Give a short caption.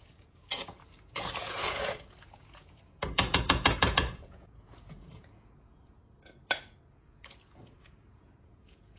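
A metal ladle scraping and clinking against a clay güveç pot and a ceramic plate as bean stew is served.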